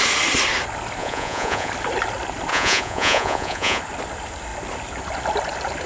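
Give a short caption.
Creek water sloshing around a small underwater camera held in a shallow stream, broken by several short splashes.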